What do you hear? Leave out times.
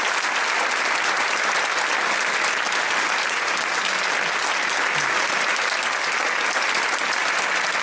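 Audience applauding steadily and densely.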